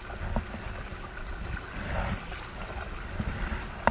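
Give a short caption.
Water lapping and sloshing against a fishing kayak's hull, with scattered knocks and clicks from the boat.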